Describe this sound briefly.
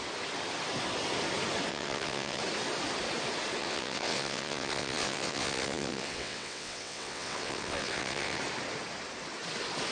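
Sea waves breaking on a sandy beach.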